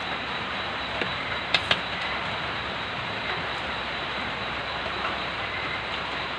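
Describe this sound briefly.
A steady, even hiss, with a few light clicks of spoons and forks against plates.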